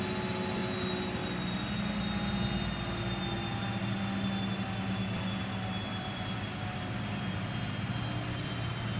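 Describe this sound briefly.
Miele Novo Duo washing machine on its final spin: a steady low hum from the spinning drum.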